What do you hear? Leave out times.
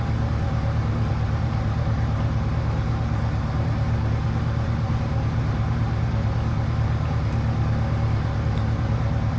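Steady low hum with a faint buzz.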